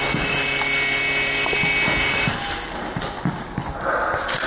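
Phantom 6010 mini RC helicopter's small electric motors and rotors giving a steady high whine, which stops about halfway through. A few faint taps and clicks follow.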